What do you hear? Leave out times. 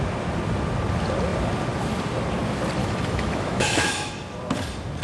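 Killer whale exhaling through its blowhole as it surfaces at the pool edge.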